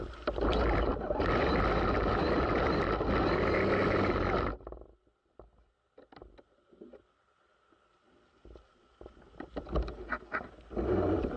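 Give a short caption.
Onboard sound of an Axial Wraith RC rock crawler's electric motor and drivetrain whining as it drives through creek water, with water splashing against the truck.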